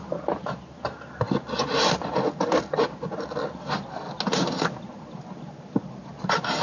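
Scissors scraping and snipping at the duct-taped seams of a cardboard box: irregular scratches and clicks, with a quieter stretch about five seconds in.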